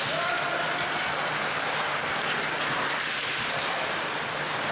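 Steady ice hockey rink noise during play, with skates scraping and cutting on the ice, swelling now and then.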